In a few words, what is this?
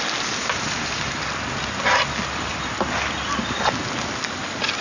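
frying eggs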